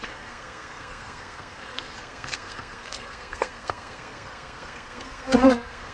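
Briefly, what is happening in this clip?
Honey bees humming steadily from an open hive, with a few faint clicks.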